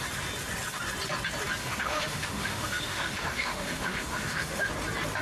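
Egg sizzling in a hot frying pan over a gas burner, with a metal spatula scraping and clicking against the pan now and then, over a low steady hum.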